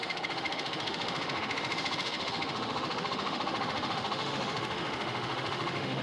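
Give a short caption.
A boat's engine running steadily underway.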